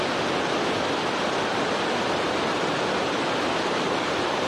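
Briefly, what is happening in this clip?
Steady, even rushing noise, unchanging throughout, with no distinct sounds standing out.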